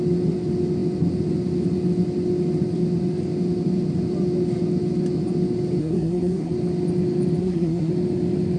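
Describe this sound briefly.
Steady engine drone and cabin hum heard inside a jet airliner's passenger cabin while it taxis, with one even, constant hum over the noise.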